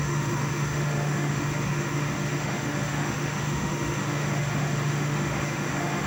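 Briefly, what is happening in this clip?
Machine tools running in a factory machine shop: a steady, even hum that does not change.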